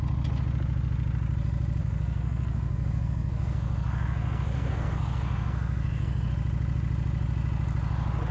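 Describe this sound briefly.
Motorcycle being ridden.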